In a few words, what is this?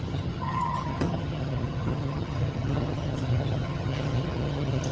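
frying pan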